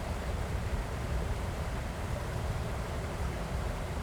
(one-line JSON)
{"title": "Biesdorf, Berlin, Deutschland - river Wuhle, pond", "date": "2016-04-16 11:15:00", "description": "observing a heron while recording the river Wuhle at a small pond, Biersdorf, Berlin\n(SD702, DPA4060)", "latitude": "52.49", "longitude": "13.57", "altitude": "35", "timezone": "Europe/Berlin"}